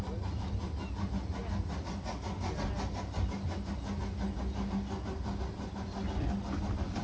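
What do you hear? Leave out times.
Miniature steam locomotive and its carriages running along the line: a steady rumble of wheels on rails with a constant low hum and a rapid, even beat over it.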